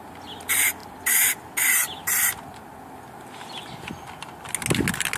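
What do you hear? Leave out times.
Aerosol can of Plasti Dip rubber coating sprayed through a trigger can handle.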